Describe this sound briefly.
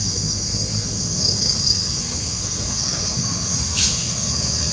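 Steady, high chorus of field insects such as crickets, buzzing without pause over a low background rumble.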